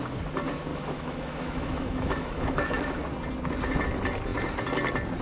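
An e-bike rattling and clattering over rough off-road trail, with irregular clicks and knocks over a steady rumble, busier in the second half.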